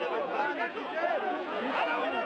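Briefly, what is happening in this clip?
A large crowd of men's voices talking and calling out over one another in a dense, unbroken babble, steady in loudness throughout.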